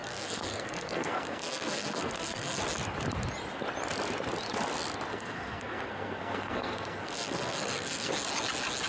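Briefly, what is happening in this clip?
Lamson Guru fly reel ratcheting in several short runs of rapid clicking as line goes on or off the spool while a hooked brown trout is played.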